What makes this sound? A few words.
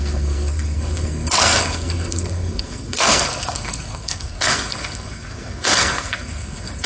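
impacts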